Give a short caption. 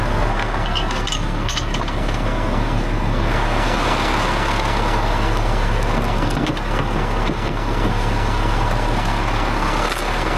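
Fire engine's diesel engine running steadily, with a few short metallic clinks from hose couplings and the clamp being handled.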